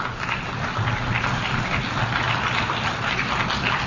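Audience applauding, a steady patter of many hands clapping, while the speaker waits to go on.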